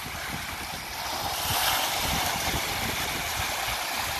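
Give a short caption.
Small sea waves washing in over dark shoreline rocks.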